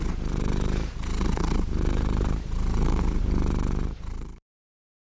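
A cat purring close to the microphone, the purr swelling and dipping with each breath, in and out. It cuts off suddenly about four and a half seconds in.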